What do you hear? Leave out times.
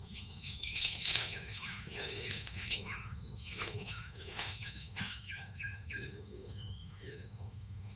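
Field ambience: insects trilling in a steady high-pitched drone, with birds calling in short phrases of rapid repeated notes several times.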